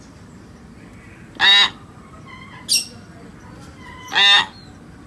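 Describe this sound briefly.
Common hill myna calling.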